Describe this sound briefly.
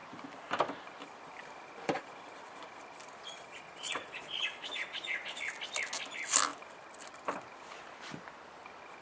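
Hands handling a split rubber heater hose and strap on a bonnet gas strut: scattered rubbing and clicks, with a few sharper clicks.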